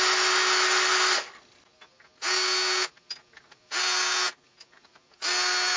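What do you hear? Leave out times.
Cordless DeWalt drill-driver spinning out four already-loosened cap screws one after another.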